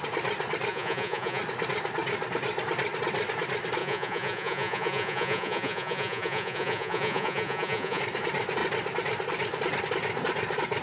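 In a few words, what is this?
aircraft engine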